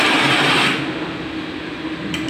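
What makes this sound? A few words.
radio static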